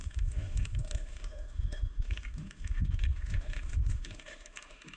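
Water splashing, with many small clicks over a low rumble that drops away about four seconds in.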